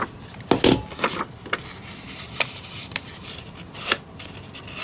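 Paper being handled and fitted into a handheld corner-rounder punch: a sharp double click a little under a second in, then a few faint taps and light paper rustling.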